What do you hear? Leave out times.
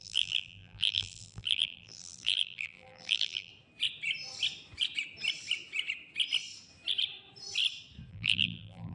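Sooty-headed bulbul (trucukan) chick calling.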